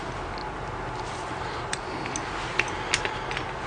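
A few light, irregular clicks and taps of small carburetor parts being handled: the plastic float, needle and aluminium carburetor body of a Honda GCV160 knocking together, over a faint steady hiss.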